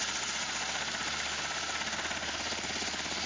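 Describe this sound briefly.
UH-60 Black Hawk helicopter's twin turboshaft engines running on the ground, with a steady high-pitched turbine whine over a loud, even rush.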